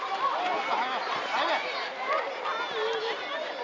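Several high voices shouting and calling out over one another, the overlapping calls of young players and spectators at a youth football match.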